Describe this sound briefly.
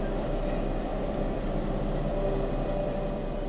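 Diesel locomotive engine idling steadily, a constant low running hum.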